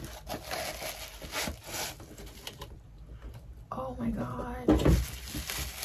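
Plastic bubble wrap crinkling and a small cardboard box rustling as a wrapped ceramic mug is handled and lifted out, with a louder sharp sound about five seconds in.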